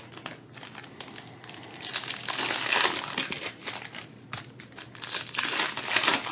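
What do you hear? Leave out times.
Foil trading-card pack wrapper crinkling in irregular bursts as it is handled and torn open.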